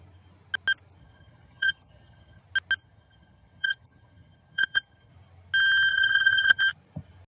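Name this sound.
countdown timer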